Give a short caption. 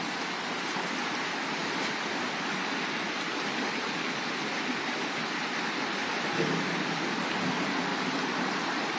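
A fast, shallow woodland stream rushing over stones and shingle, a steady even rush of water.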